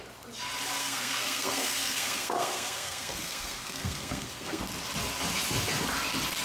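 Kimchi pancake batter sizzling as it is spooned onto a hot oiled griddle pan. The steady frying hiss starts about half a second in and carries on, with soft knocks as more batter goes in.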